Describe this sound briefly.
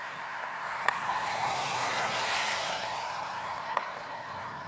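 Airbus A320-family jet airliner touching down and rolling out.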